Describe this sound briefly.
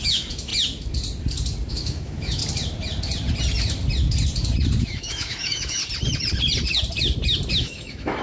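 Birds calling in a tree.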